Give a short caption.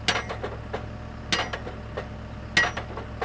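Automatic drop hammer on a Geoprobe 8040DT rig striking the drive rods in a steady, even rhythm of sharp metallic blows, each with a short ring. The blows drive a split-spoon sampler out of the bottom of the hollow-stem auger into the soil to take a sample. The rig's engine hums steadily underneath.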